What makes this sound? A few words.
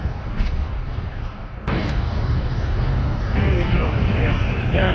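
wind noise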